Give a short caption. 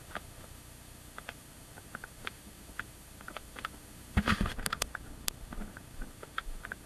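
Scattered light clicks and ticks.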